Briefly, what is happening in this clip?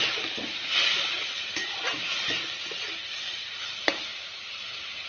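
Papaya and potato pieces sizzling in a metal kadai while a flat metal spatula stirs and scrapes them, with a few sharp clinks of the spatula against the pan. The sizzle slowly dies down.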